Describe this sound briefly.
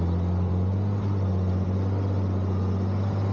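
Engine of a vintage Dodge M37 military wrecker running steadily as the truck crawls at low speed.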